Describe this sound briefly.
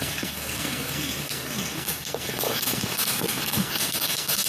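Long grass and clothing rustling and crackling as a prone player shifts an airsoft rifle and body through the vegetation.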